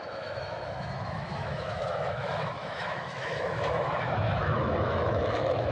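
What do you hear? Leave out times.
Military jet aircraft flying low past.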